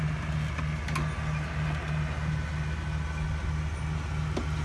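Farm tractor engine running steadily as a low drone that throbs about three times a second. A few light clicks come from screwdrivers working at a printer's screws.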